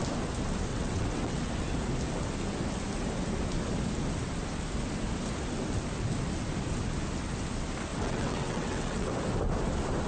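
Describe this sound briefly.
Steady rain hiss with thunder.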